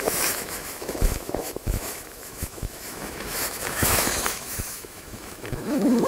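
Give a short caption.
Rustling and swishing of a down sleeping bag's Pertex Shield shell as a person shifts inside it and pulls the hood around the head.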